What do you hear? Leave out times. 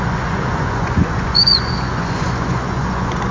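Steady low rumble of open-field outdoor ambience.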